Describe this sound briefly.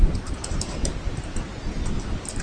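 Computer keyboard keys pressed in an irregular run of light clicks.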